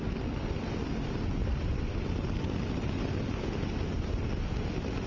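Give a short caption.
Motorcycle engine running at a steady cruise of about 55 km/h, with a constant rush of wind over the rider's helmet.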